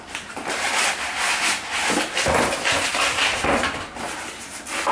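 Cardboard packaging rustling and scraping as a griddle is pulled out of its box, with a few sharp knocks midway through.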